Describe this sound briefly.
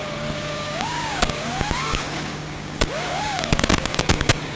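Small FPV quadcopter's motors whining, the pitch rising and falling with the throttle.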